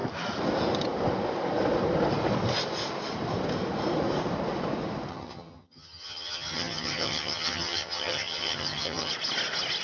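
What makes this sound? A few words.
wind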